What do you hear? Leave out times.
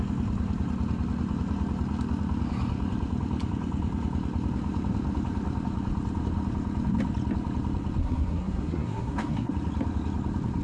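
Small fishing boat's engine running steadily, a constant low drone.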